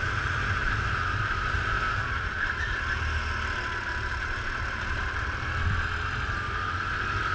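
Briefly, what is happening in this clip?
Kart engine running hard under racing load, its pitch rising and falling with speed through the corners, over a steady low rumble from the onboard microphone.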